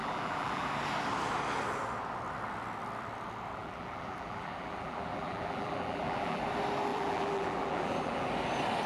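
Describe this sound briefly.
Road traffic on a dual carriageway: lorries and cars passing, a continuous tyre and engine noise that swells as each heavy vehicle goes by and eases between them.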